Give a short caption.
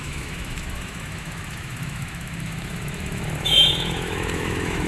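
Road traffic.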